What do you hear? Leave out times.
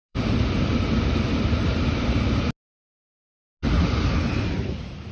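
HVAC package unit's squirrel-cage blower wheel running in heat mode as a loud, steady rushing noise. The blower is now powered through a relay added to replace a missing wire that had left it dead on heat.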